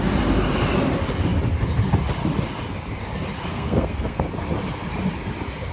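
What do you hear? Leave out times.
XPT express train passing at speed.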